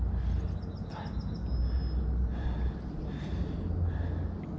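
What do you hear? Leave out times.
Soft water sloshing and lapping around hands holding a large asp in a shallow river as it is revived and released, over a steady low rumble.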